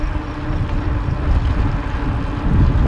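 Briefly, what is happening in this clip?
Wind buffeting the microphone while moving: a heavy low rumble that swells and dips, with a faint steady hum underneath.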